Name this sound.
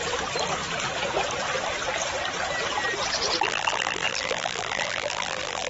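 stream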